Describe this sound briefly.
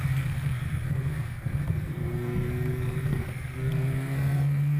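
Car engine pulled hard and eased off again and again while driven around a coned course. Its pitch climbs under throttle and drops back several times, over steady wind and road rush.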